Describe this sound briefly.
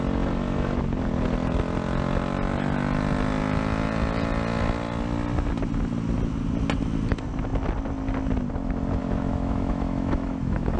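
Yamaha YZF-R125's 125 cc single-cylinder four-stroke engine pulling the bike along.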